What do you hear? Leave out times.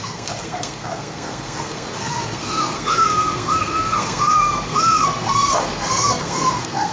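Yellow Labrador retriever puppies whimpering and squealing in many short, high-pitched cries in quick runs, with a few sharper, louder yelps among them.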